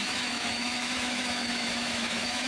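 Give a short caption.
Electric blender running at full speed, pureeing boiled butternut squash, apple and pear.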